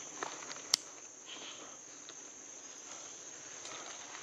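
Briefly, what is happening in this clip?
Forest insects droning steadily at one high pitch.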